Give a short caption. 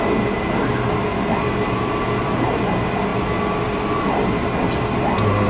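Stratasys Connex 500 PolyJet 3D printer running: the print-head carriage sweeps back and forth.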